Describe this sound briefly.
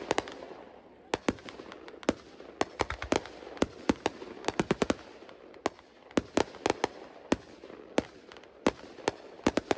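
Fireworks going off: a steady run of sharp bangs and pops from bursting aerial shells, dozens of them, with crackling in between.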